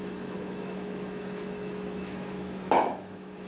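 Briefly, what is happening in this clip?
A steady low hum.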